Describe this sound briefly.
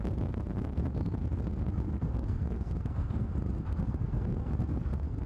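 Loud, steady low rumble of wind buffeting the microphone mixed with road noise from a moving vehicle.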